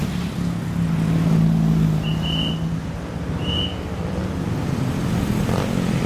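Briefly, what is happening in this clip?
Long-distance passenger train of stainless-steel coaches running past at close range, wheels clattering over the rail joints.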